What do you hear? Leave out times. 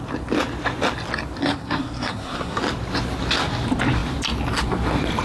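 A person chewing a big bite of baked oyster topped with fish roe and green onions.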